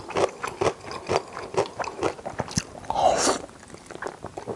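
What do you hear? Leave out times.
Close-miked chewing of creamy carbonara spaghetti: a steady run of wet, smacking mouth clicks.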